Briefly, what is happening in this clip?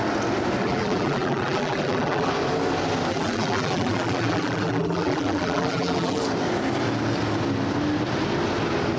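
A field of street stock race cars running hard around a dirt oval. Several engines overlap, their pitch rising and falling as the cars pass and get on and off the throttle.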